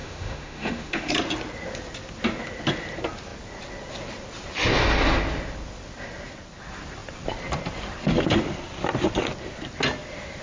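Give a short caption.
Handling sounds of a wire cage being carried and loaded into a car boot: scattered light clicks and knocks.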